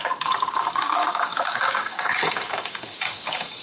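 Fizzy mineral water poured into a glass over ice and a red syrup mix, splashing and crackling with many small pops as it foams. The sound thins out about three seconds in.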